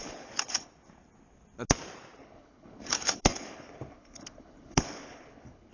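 Several shotgun shots fired a second or two apart, the first the loudest, with sharp clicks in between.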